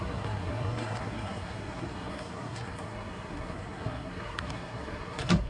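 Wind and lapping sea water on the microphone with a few faint clicks, a short knock near the end, then a long, loud whoop that rises briefly and then slides down in pitch as the fish is swung aboard the kayak.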